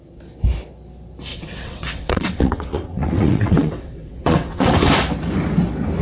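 A plastic food tub being set down into a Bosch freezer drawer: a soft thump about half a second in, some handling noise, then a couple of louder knocks and scrapes as the tub goes into the drawer.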